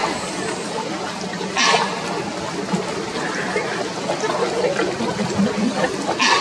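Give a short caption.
Dogs lapping rainwater from a shallow puddle.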